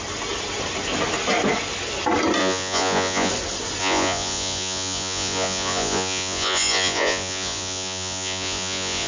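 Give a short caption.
White ceramic bowls and plates clinking and clattering irregularly against each other as they are washed and stacked in a plastic tub of water. Under them is a steady hiss of tap water running into the tub.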